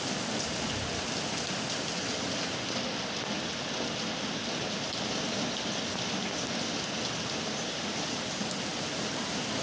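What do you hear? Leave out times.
Steady rain falling on clay-tiled roofs and the ground, an even hiss with scattered sharp ticks of single drops.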